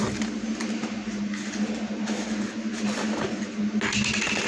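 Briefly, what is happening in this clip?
Small handling noises of plastic.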